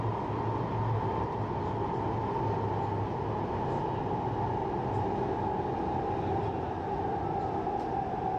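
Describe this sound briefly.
MTR SP1900 electric train heard from inside a car while running, with a steady rumble and, over it, a single whine that falls slowly in pitch.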